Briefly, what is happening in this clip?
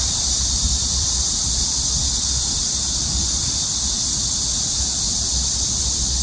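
Chorus of cicadas in the trees.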